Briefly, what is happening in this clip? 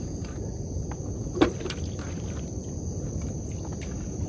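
Trammel net hauled by hand over the side of a wooden boat.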